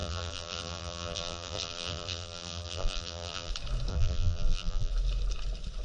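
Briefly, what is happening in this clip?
Underwater ambience picked up by a gun-mounted action camera in its waterproof housing.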